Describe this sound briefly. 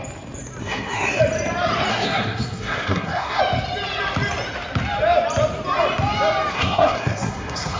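A basketball bouncing on a hardwood gym floor as players dribble, with voices calling out echoing around the gymnasium.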